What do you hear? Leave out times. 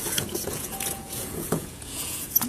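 Light clatter of a shared meal on a floor mat: scattered small clicks, taps and scrapes with a little rustling, none of them loud.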